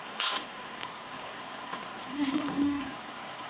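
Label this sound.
cordless drill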